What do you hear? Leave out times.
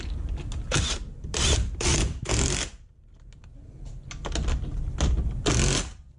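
Cordless power driver with a socket running in the bolts of a manual transmission case, over a dozen short bursts with pauses between them as each bolt is driven down.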